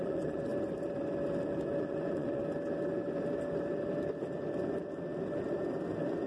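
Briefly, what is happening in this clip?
Electric longboard running at a steady cruise.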